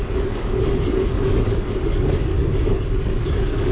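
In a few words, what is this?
bicycle ride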